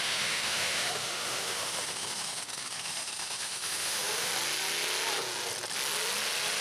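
Demolition-derby pickup trucks' engines revving up and down several times through open exhaust stacks, over a steady rushing noise.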